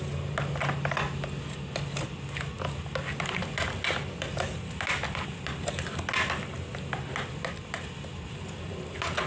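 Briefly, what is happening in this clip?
Metal spoon stirring thick flour batter in a glass bowl, clicking against the glass in irregular runs of sharp taps: the batter being beaten until no lumps remain. A faint low hum runs underneath.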